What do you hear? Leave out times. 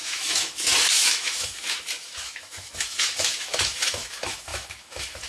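Hands pressing and patting soft pide dough flat on baking paper, with soft irregular pats and rustling of the paper.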